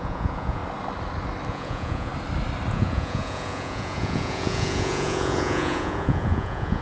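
A van driving past close below, its engine and tyre noise swelling to a peak about five seconds in and falling away sharply at about six seconds, over wind buffeting the microphone.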